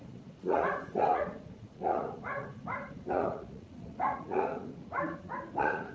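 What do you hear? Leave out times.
Several dogs barking in an uproar.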